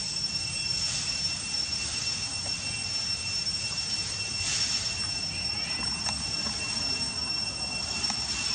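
A steady high-pitched whine with overtones, unbroken and unchanging, over a low rumble.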